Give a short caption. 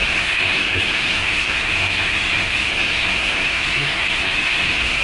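Steady rain falling on the forest, a continuous hiss with faint scattered drips and ticks.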